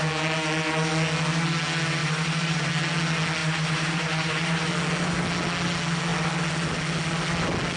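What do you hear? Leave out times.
Multirotor drone's electric motors and propellers running with a steady, pitched buzz.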